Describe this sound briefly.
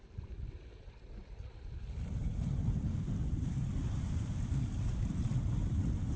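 Wind buffeting the microphone with waves washing against the rocks.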